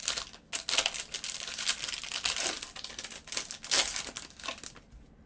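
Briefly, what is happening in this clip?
Handling noise of trading-card packs being opened: scattered knocks and taps early on.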